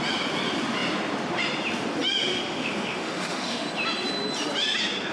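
Short, high-pitched animal calls, several falling in pitch, come in a loose series over a steady forest background hiss; the loudest is a little over two seconds in.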